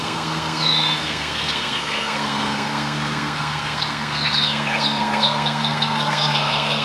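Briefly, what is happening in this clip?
Several songbirds chirping and calling.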